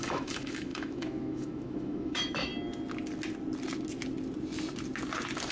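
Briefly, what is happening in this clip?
Chef's knife cutting through a slab of partly frozen liver and knocking on a plastic cutting board.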